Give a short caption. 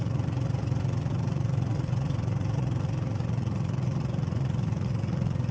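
Outrigger boat's engine running steadily under way as a low, even drone, with water rushing and splashing against the bamboo outrigger float.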